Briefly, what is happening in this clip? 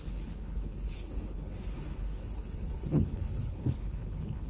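Steady low rumble of a car and the traffic around it in slow, rain-wet traffic, heard from inside the car.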